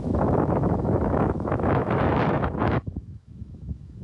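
Wind buffeting the microphone: a loud, rough rumble that drops away suddenly about three seconds in.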